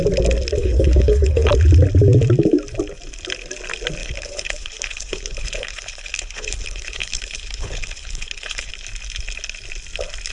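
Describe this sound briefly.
Water sloshing and gurgling around a camera at and below the surface.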